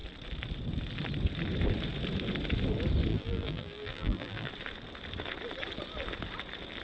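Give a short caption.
Bicycle riding down a dirt-and-gravel trail: tyres crunching and crackling over the loose surface, with small rattles and clicks from the bike and wind rumbling on the microphone.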